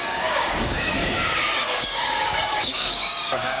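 A basketball bouncing on a hardwood gym floor during a free throw, over the noise and voices of a crowd in the gym.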